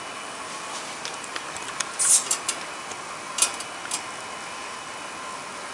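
Kittens scuffling in rough play: scattered light scratches and rustles from claws and fur against sisal rope and the floor, loudest about two and three seconds in. A short, high kitten squeak comes at the very end.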